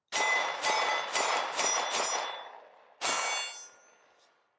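Beretta APX Carry 9mm single-stack pistol firing six shots of lightweight lead-free Winchester Super Clean ammunition. Five come about half a second apart, then after a pause of about a second a sixth, each leaving a ringing tail.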